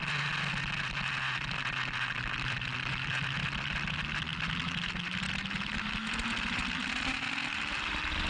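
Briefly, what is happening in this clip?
Suzuki GS1200SS inline-four engine heard onboard under racing load, over a steady rush of wind. The engine note holds low.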